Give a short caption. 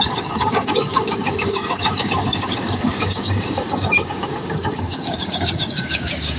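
Komatsu D155A crawler bulldozer working.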